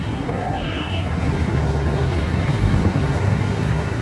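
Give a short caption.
Heavy rain hissing over steady road traffic.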